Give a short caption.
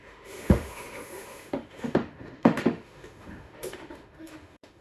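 Eating utensils knocking against dishes several times during a meal.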